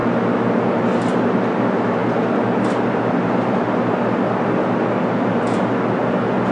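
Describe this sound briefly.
Steady hum and hiss of a ventilation system running, with a few faint, brief ticks scattered through it.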